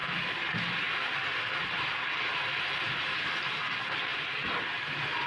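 Chopped onions, chillies, capsicum and tomatoes with cashews sizzling steadily as they fry in ghee in a wok, stirred with a spatula, with a few light scrapes of the spatula on the pan.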